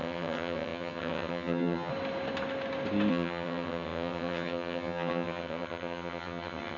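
Brother DCP-L2540DW laser printer running a continuous copy job: a steady motor whine and whirr with three short louder sweeps as sheets go through, the whine dropping in pitch near the end as it slows. With its new fuser assembly and gear fitted, it runs without the grinding it had.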